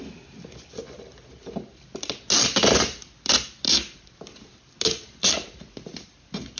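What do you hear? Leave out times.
Duct tape being pulled off the roll in short ripping pulls and pressed around a can.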